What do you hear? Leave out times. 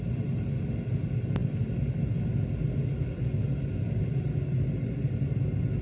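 Gas-fired foundry furnace running at full burn: the burner gives a steady, deep rushing noise while heating a crucible of copper.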